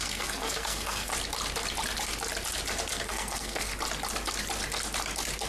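Thick liquid acrylic pouring paint being poured and dripping, a rapid, irregular run of small wet clicks and drips.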